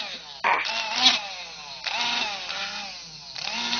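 Small brushed DC drill motor on a 24 V supply, its brushes sparking heavily: it runs up sharply about three times and its whine falls in pitch as it slows between the bursts.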